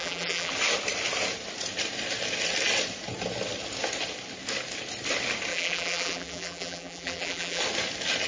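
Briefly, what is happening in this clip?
Food sizzling in a frying pan, with a spoon scraping and clinking against the pan again and again as it is stirred, while a batch of Maggi noodles is being cooked.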